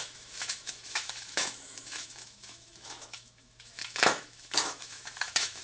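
Plastic bubble wrap crinkling and crackling in irregular bursts as it is handled and picked open, with one sharp crackle a little over three and a half seconds in.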